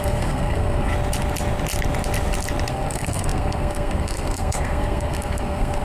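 Scattered light clicks and rustles close to the microphone, irregular in spacing, over a faint steady hum.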